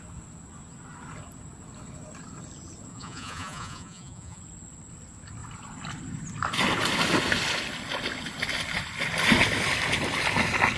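Splashing and rustling of someone walking through shallow water and tall wet grass, starting suddenly about six and a half seconds in; before that only faint outdoor sound.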